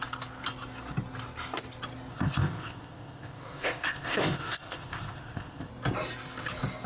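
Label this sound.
battery handling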